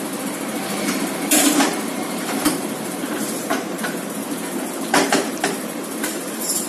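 Scattered light clicks and taps of a screwdriver and screws as a motherboard is screwed down inside a computer case. The sharpest click comes a little under one and a half seconds in, with a small cluster a little past halfway.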